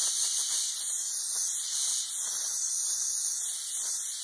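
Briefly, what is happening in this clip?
McCulloch MC1275 steam cleaner jetting steam through its floor nozzle onto ceramic tile: a steady, high-pitched hiss.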